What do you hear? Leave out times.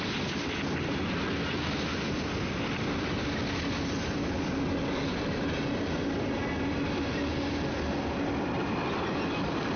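Freight cars of a long mixed manifest train, covered hoppers and tank cars, rolling steadily past at close range.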